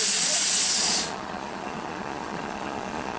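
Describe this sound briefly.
Steam locomotive hissing loudly as it releases steam, with steam whistle blasts.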